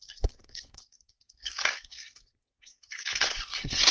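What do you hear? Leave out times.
Hands tearing open a hockey card pack.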